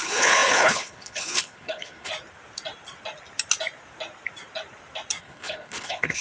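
Cuckoo clock movement ticking faintly and evenly, about three ticks a second, after a breath near the start.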